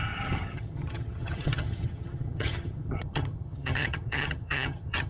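Olympia portable typewriter being handled: its case lid is lifted off, then a scatter of sharp clicks and knocks from the machine's metal parts over a low steady rumble.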